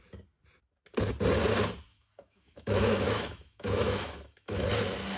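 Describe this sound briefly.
Electric blender puréeing tomatoes: a few short pulses.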